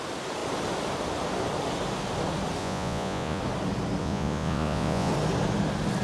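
Steady rushing noise of water and wind, as in a sound-designed sea or downpour ambience, ending in a sudden brief hit at the very end.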